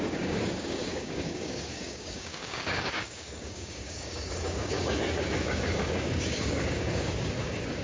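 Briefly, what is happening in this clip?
Cars of a mixed freight train (centerbeam flatcars, tank cars and covered hoppers) rolling past close by: a steady rumble and clatter of steel wheels on the rails, with faint high wheel squeal now and then.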